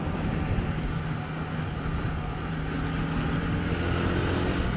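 Motorcycle engine running steadily while riding, with wind noise rushing over the camera.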